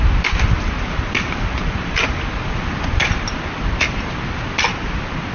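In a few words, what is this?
pickaxe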